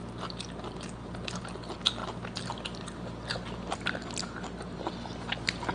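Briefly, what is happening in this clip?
Close-miked chewing and biting of food, with scattered crunches and wet mouth clicks.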